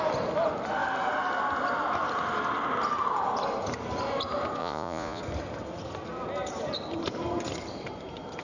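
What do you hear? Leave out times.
Busy fencing hall: fencers' footwork on the piste, with many voices from around the hall and scattered sharp clicks.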